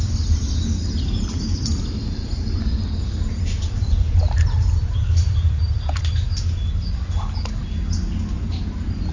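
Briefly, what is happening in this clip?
Ambient nature soundscape: small birds chirping and calling in short high notes over a steady low rumble. Scattered short clicks are heard throughout.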